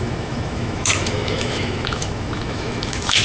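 Small plastic dipping-sauce cups being opened by hand. There is a sharp snap about half a second in, then a short burst of crinkly crackling as a lid is peeled back near the end.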